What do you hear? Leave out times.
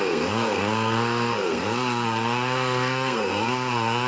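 Two-stroke chainsaw running at full throttle, ripping lengthwise through a very large log.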